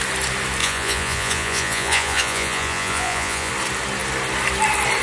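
Carrot balls deep-frying in hot oil in a small saucepan: a steady sizzle with scattered small crackles and pops.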